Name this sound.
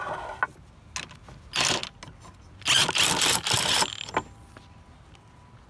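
power tool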